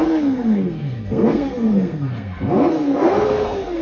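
Sport motorcycle engine revved hard in repeated blips, about three in a row: each time the pitch shoots up quickly, then falls away over about a second.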